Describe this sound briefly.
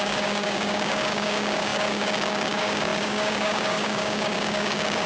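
Twin brushless electric motors and propellers of an RC plane (Multiplex Twin Star II) running at a steady cruise throttle, a constant hum with a steady whine over a rush of wind hiss.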